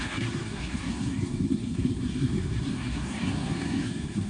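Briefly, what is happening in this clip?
Diesel-hauled passenger train passing close by: wheels running on the rails, growing louder as the train comes in.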